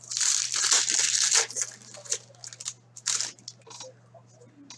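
Foil wrapper of an Upper Deck Black Diamond hockey card pack crinkling and tearing as it is ripped open. A dense stretch of crackling comes in the first second and a half, followed by a few shorter crinkles.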